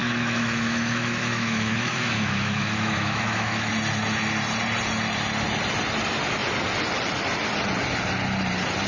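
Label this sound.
tractor engine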